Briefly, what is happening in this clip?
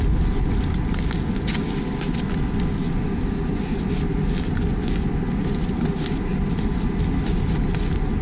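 Footsteps of a hiker on forest-floor leaf litter.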